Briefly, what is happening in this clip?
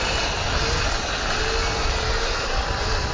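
Wind rumble on the microphone and traffic noise while riding through city streets, steady throughout.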